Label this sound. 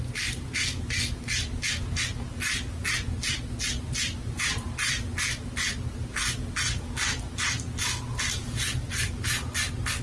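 safety razor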